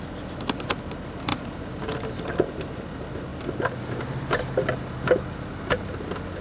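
Plastic screws being tightened by hand with a screwdriver into a Hayward Dyna-Skim skimmer's plastic faceplate and gasket. The sound is a string of irregular small clicks and ticks from the driver and screws working against the plastic.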